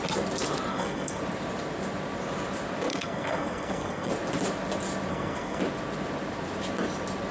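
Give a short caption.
Hard plastic treat ball pushed about by a dog, treats rattling inside it and the ball knocking, heard as irregular sharp clicks and rattles, a few in quick clusters.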